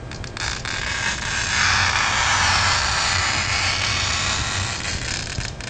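Glass scribe scoring a sheet of mirror glass along a straightedge: a steady, high scratching hiss lasting about six seconds, ending in one sharp click.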